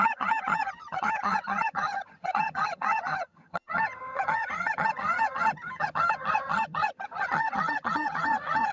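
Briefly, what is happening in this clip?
Snow goose calls: a dense, nearly unbroken chorus of many overlapping high honks and yelps, with a few brief drop-outs.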